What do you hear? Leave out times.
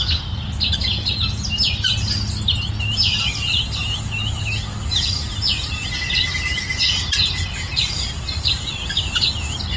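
Helmeted guineafowl keets peeping continuously in a dense stream of short, high chirps, with a few sharp clicks and a low background rumble.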